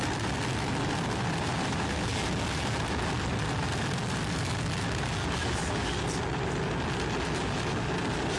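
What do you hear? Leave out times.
Proton-M rocket's first-stage engines firing, heard from a distance as a steady, even roar while the rocket flies off course and falls.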